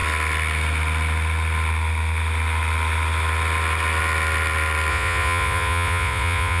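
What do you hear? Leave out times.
Paramotor engine and propeller running at a steady cruise throttle in flight, a constant drone that hardly changes in pitch.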